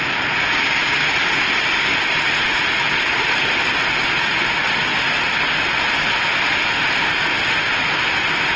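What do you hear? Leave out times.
Cave streamway running over small waterfalls and cascades: a steady rush of water.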